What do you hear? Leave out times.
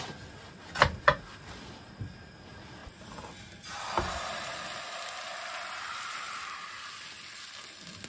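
Pancake batter sizzling in a hot nonstick frying pan.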